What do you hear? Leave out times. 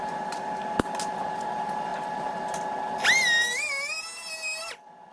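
Metalwork on a rusted steel wheel arch: a steady mechanical hum with scattered sharp metallic clicks.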